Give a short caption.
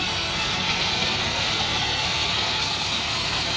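Assembled bandsaw mill running steadily, its drive motor droning without a break while a salam wood plank is fed through the band blade.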